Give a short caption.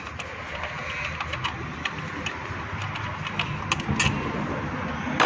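Hand tool with a hex bit socket turning out the throttle body's Allen bolts: scattered light metallic clicks.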